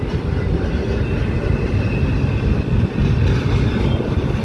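Norfolk Southern double-stack intermodal train rolling past: a steady low rumble of container cars on the rails.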